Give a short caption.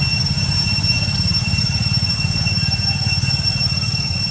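A steady high-pitched whine over a low rumbling noise.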